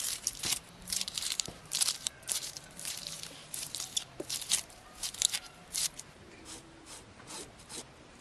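Knife blade scraping the scales off a large grass carp (Amur) on a wooden chopping block: a quick, irregular run of short rasping strokes, one or two a second, with scales crunching off.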